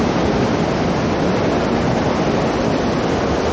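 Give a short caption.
Mountain stream and small waterfalls rushing through a rocky gorge.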